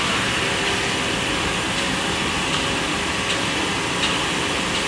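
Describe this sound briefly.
Woodmaster WM-1500A2 two-spindle CNC wood lathe running, its spindles turning wooden blanks against the cutters: a steady machine hum with a cutting hiss.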